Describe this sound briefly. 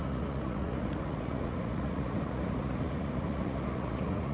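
Steady low rumble of a large container ship's engines as the ship passes close by, even in level throughout.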